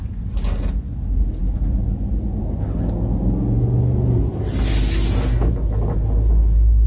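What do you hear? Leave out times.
Handling noise from a handheld camera being moved about.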